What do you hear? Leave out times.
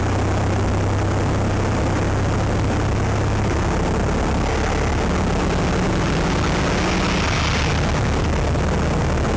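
Motorcycle engine running steadily while riding at road speed, a low drone whose note shifts a few times. Wind hiss over the microphone.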